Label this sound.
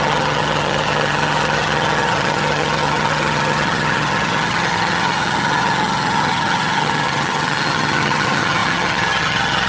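lawn mower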